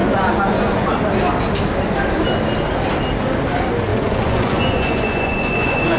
Perugia, Italia - the entrance of the minimetrò
people while enter inside the minimetrò, ticket-printing machines and sound from the minimetrò, traffic, people speaking
[XY: smk-h8k -> fr2le]